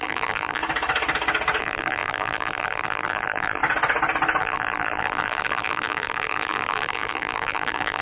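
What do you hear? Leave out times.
Tractor engine sound.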